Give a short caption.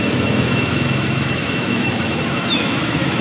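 Steady low rumble of outdoor background noise, engine-like, with a thin steady high-pitched tone over it and a few faint ticks.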